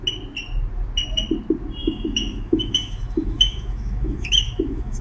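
Whiteboard marker squeaking on a whiteboard as a word is written by hand: a string of faint, short, high-pitched squeaks with soft scratching of the tip between them.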